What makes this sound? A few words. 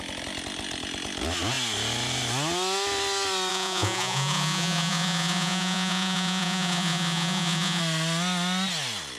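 chainsaw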